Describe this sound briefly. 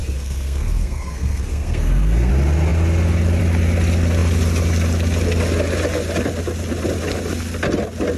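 Heavy diesel engines of a bulldozer and dump trucks working.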